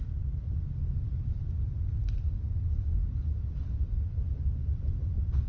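Steady low rumble of room noise in a large indoor training hall, with a few faint soft taps of a person stepping and lunging on artificial turf.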